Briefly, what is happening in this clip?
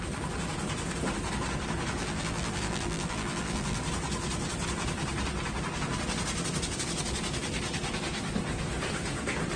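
Fingers scrubbing thick shampoo lather on a scalp: a fast, steady wet squishing and scratching.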